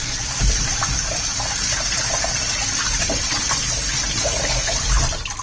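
Kitchen tap running onto cut potatoes in a metal mesh strainer as they are rinsed by hand, a steady splashing hiss. The water stops about five seconds in, followed by a few light knocks.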